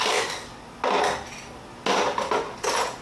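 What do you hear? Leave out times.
Clinks and knocks of metal tools and parts being handled: about fifteen short clatters.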